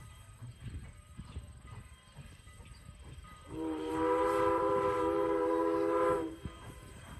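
Steam locomotive whistle sounding one long blast of about three seconds, a chord of several pitches, starting about three seconds in. A low train rumble with scattered knocks runs underneath.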